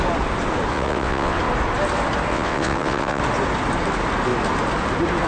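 Open-air rugby pitch ambience: faint, indistinct shouts and calls from players over a steady background hiss and hum.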